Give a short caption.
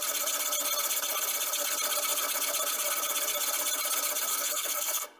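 Hand file scraping steadily across a small metal crankshaft piece held in a vise.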